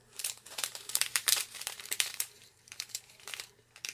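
Small clear plastic bags of resin diamond-painting drills crinkling as they are handled and turned over: a run of irregular crackles, busiest in the first two and a half seconds and sparser after.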